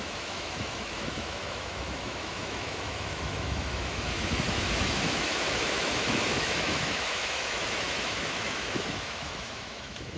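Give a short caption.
Heavy diesel engine of road-building machinery running steadily, with a few sharp metallic clanks.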